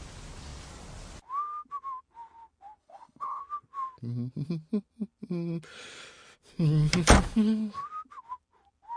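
A person whistling a tune in short, clear notes, broken in the middle by a voice and a loud outburst with a sharp thud about seven seconds in, then a few more whistled notes.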